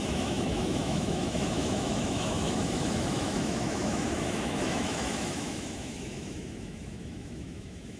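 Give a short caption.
Ocean surf breaking and washing up a sandy beach: a steady rushing that swells and eases.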